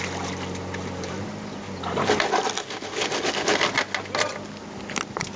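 A pipe-bursting rig's power unit hums steadily. About two seconds in, a rapid irregular run of sharp cracks and snaps starts as the bursting head breaks up the old steel-reinforced concrete sewer pipe.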